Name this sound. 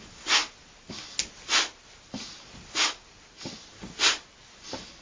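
breathing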